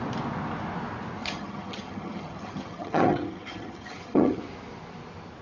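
Two loud metallic clunks about a second apart as a cast aluminium track part is handled and knocked down against the bench, each with a short ring. A few small clicks and handling noises come before them.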